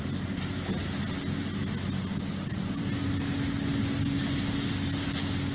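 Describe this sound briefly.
Heavy machinery running steadily: a mobile crane's engine and hydraulic system driving a crane-mounted hydraulic brush cleaner for coal wagons. A steady low hum runs through it and breaks off briefly a few times.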